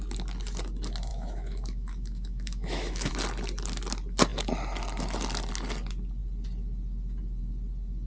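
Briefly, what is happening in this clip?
Small clear plastic bag crinkling and rustling as it is handled and opened.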